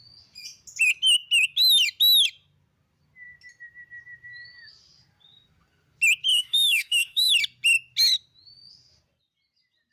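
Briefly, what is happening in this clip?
Oriental magpie-robin singing.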